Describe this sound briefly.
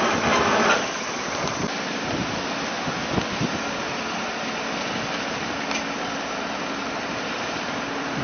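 Diesel shunting locomotive running slowly with a rake of open wagons, its engine giving a steady low hum over wheel and wagon noise.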